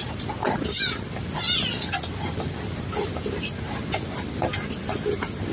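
Cat meowing twice in short, high-pitched calls, about a second and a half and one and a half seconds in, with a few faint clicks.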